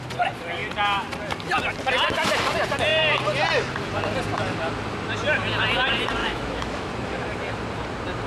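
Futsal players shouting short calls to one another across an outdoor court, with a few sharp knocks of the ball being kicked. A steady low hum runs underneath.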